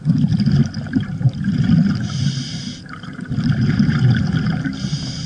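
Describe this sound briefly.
Scuba regulator breathing underwater: a short hiss on each inhale.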